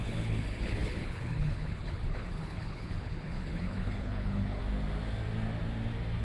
Tiehua Rd., Taitung City - Traffic Sound
Traffic Sound, in the Abandoned train station, Binaural recordings, Zoom H4n+ Soundman OKM II